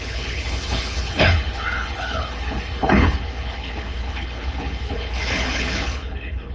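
Two sharp knocks about a second and a half apart, then a hiss lasting about a second near the end.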